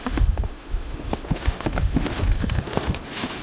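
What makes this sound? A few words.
plastic packaging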